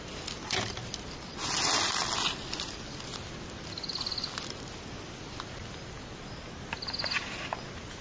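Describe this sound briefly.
Bamboo pieces of a hand-made bird trap clicking and knocking as they are handled, a dozen or so separate sharp taps.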